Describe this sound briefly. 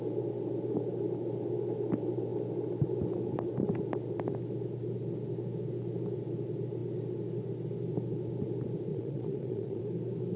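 Steady low hum, typical of an aquarium air pump running.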